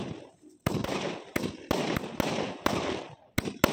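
A 60-shot aerial fireworks cake firing. About seven sharp bangs come at roughly two a second, each shell followed by a short decaying crackle.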